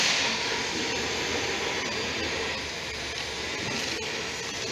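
Steady rushing noise of a running machine, with a few faint clicks.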